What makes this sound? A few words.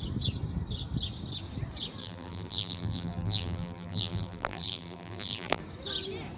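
bird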